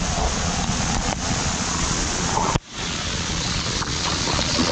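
Steady rush of a shallow river's water flowing over rocks, with a brief dropout a little before two and a half seconds in.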